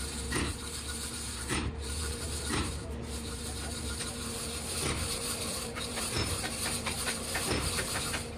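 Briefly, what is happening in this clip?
Screw-type wheel-stud press being cranked on a truck brake drum hub.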